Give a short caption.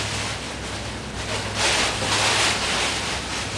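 Black polyethylene garbage bag rustling and crinkling as it is handled and held up, in a few short bursts.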